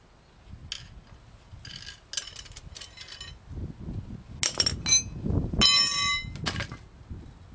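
Metal tools and parts clinking against one another as they are handled: a run of sharp clinks and rattles, some of them ringing, busiest and loudest about four to six seconds in, with dull knocks beneath.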